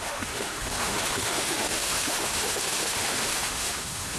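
Water splashing and sloshing as several dogs wade through the shallows of a pond, with many small irregular splashes.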